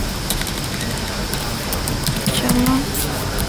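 Computer keyboard keys clicking in scattered, irregular taps over a steady low room hum, with a brief faint voice about two and a half seconds in.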